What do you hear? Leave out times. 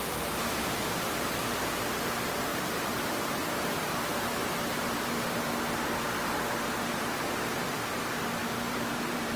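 Car wash tunnel in operation: a steady rush of water spraying onto cars and spinning cloth wrap brushes, with a faint steady hum of pumps and motors under it.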